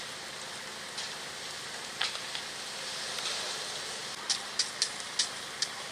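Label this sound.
fire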